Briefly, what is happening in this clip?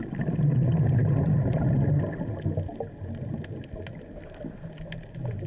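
Underwater sound through a camera.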